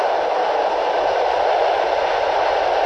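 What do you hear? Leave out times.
Steady rushing noise of a passenger train coach running at speed, heard at an open window, with the wind noise heavily cut down by processing so it sounds dull and even.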